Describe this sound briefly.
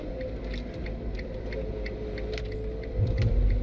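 Car engine accelerating while driving through a road tunnel, with road noise.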